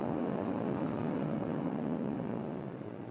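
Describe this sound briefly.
Aprilia Tuono V4 1100's V4 engine pulling hard through the gears over a heavy rush of wind.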